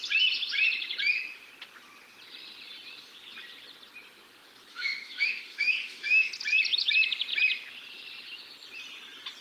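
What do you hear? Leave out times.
Bald eagle chatter calls.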